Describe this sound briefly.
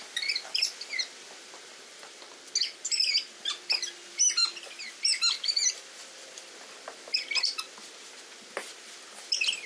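Straw bedding rustling and crackling in irregular, scratchy bursts as a horse stall is mucked out with a fork.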